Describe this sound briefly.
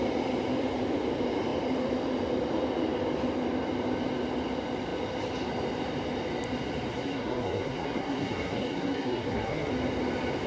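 Train noise: a steady rumble with several constant humming tones that hold without change.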